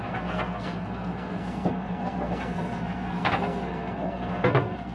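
Steady low drone of a river passenger boat's engine, heard inside the passenger cabin, with a few sharp knocks and clatters about two, three and a half, and nearly four and a half seconds in.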